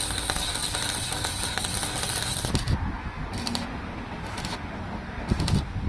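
Stick (shielded metal arc) welding on a steel truck chassis frame: the arc's steady crackling hiss for about three seconds, then it drops away, leaving short bursts of crackle about once a second.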